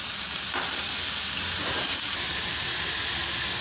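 Chopped onions and tomatoes sizzling in hot oil in a metal kadai, with a spoon stirring and scraping them against the pan a couple of times.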